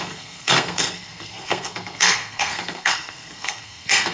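Spatula scraping and knocking against a steel kadhai in quick, irregular strokes about twice a second, stirring a thick masala paste as it is sautéed.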